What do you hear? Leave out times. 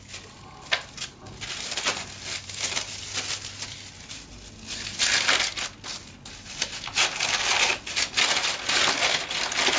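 Plastic wrapping and paper crinkling and crackling in irregular bursts as a wrapped wooden case is unwrapped by hand.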